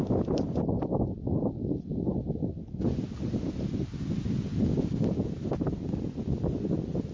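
Wind buffeting the microphone outdoors: an uneven low rumble with scattered knocks and clicks.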